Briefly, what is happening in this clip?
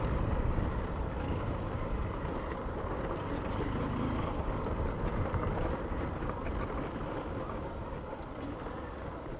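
Motorcycle riding along, the Honda CB Shine 125's single-cylinder engine running under heavy wind and road noise.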